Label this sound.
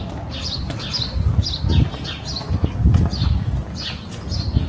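car, birds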